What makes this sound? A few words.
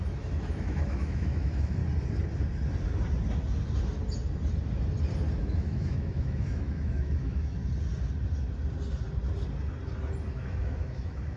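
freight train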